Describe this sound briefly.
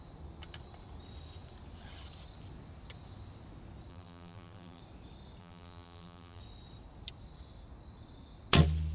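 Two shots from a 43-pound traditional bow, each a sharp string release with a deep thump that dies away quickly.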